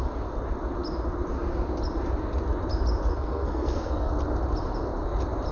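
Outdoor field ambience: a steady low rumble of wind on the microphone, with short high chirps repeating irregularly every half second to a second.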